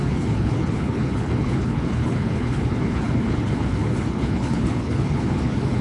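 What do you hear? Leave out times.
Cabin noise of a jet airliner on low final approach, heard from a window seat over the wing: a steady low rush of engines and airflow with faint steady whining tones.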